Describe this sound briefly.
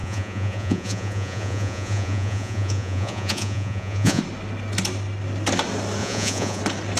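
Hand-operated A3 booklet binding machine being worked: irregular clicks, clunks and knocks of the mechanism and the paper, in clusters, over a steady low hum.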